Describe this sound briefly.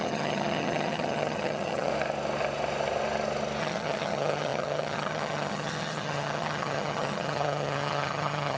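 MBB/Kawasaki BK117 B-2 twin-turbine helicopter hovering: steady rotor and turbine noise with a constant low hum.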